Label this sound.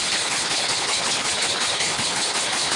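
rifle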